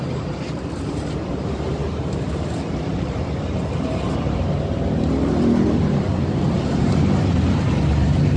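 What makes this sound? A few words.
hammer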